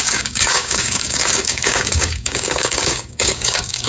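The crinkly wrapper of a SkyBox basketball card pack being torn open and crumpled by hand: a run of irregular crackles and rustles.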